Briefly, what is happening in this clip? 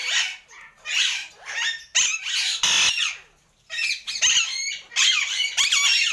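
Two ringneck parrots calling with shrill squawks and rapid chatter.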